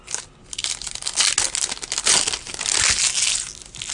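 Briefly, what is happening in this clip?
Foil wrappers of 2017-18 Donruss Basketball card packs crinkling and tearing as they are ripped open by hand, in repeated bursts with short lulls.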